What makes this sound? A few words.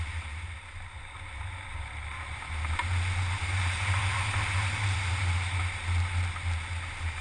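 wind noise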